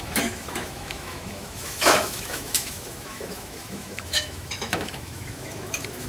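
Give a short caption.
Scattered clinks and knocks of ceramic bowls and plates on a table.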